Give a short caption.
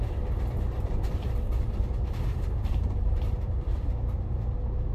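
A bus running steadily, heard from inside the cabin: a continuous low engine drone with road noise.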